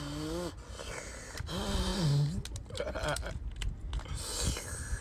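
A man's short wordless vocal sounds, hums and drawn-out exclamations, three times, over a steady low rumble, with a few sharp clicks in between.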